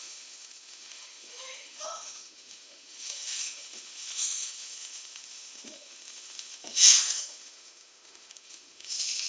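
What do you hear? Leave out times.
Wooden spoon stirring matumbo (tripe) stew in a stainless steel pot, over the steady sizzle of the stew cooking.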